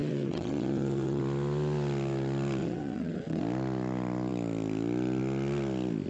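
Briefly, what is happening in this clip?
Kawasaki KLX140 dirt bike with a 170cc big-bore kit, a single-cylinder four-stroke, revving hard under load in deep powder snow. The engine pitch climbs and falls again and again as the throttle is worked, with a few short drops where it eases off.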